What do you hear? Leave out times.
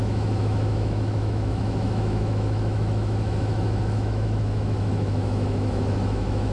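Cessna 172's piston engine and propeller droning steadily, heard from inside the cockpit on final approach.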